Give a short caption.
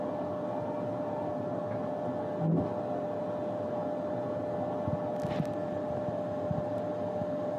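Resin (SLA) 3D printer initializing.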